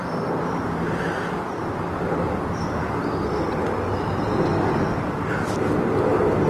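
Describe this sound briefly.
Outdoor background: a steady rumble of distant traffic, with small birds chirping briefly now and then.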